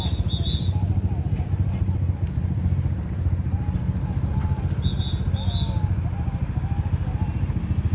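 An off-road 4x4's engine idling steadily close by, a fast even pulsing rumble, with faint voices behind it. Twice, about half a second in and again about four and a half seconds in, a short high double chirp sounds.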